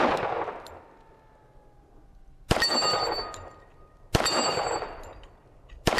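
Four shots from a Thompson Auto-Ordnance 1911 .45 ACP pistol, spaced one to three seconds apart, each echoing off briefly. The last three are followed by the ringing clang of steel plate targets being hit.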